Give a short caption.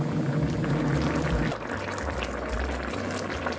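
Chicken stew boiling hard in a stainless steel pan, a steady bubbling with many small pops.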